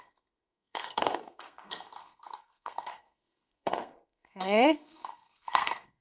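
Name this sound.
spoon and bowl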